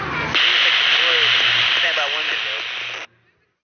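Railroad scanner radio: a click, then a hissing transmission with a voice under the static, cut off abruptly a little over three seconds in.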